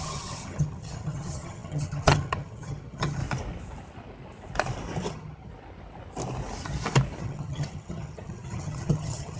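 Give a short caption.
Irregular clicks and light knocks from a Canon EOS-1 film SLR body with its Power Drive Booster E1 grip being handled in gloved hands, with soft rustling between them.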